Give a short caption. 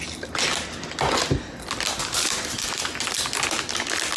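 Small plastic capsule jars of acrylic powder being handled and sorted.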